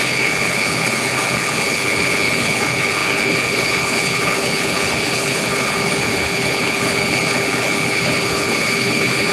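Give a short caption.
Shotcrete being sprayed through a robotic arm's nozzle with compressed air: a loud, steady hiss with a high whistling tone held throughout.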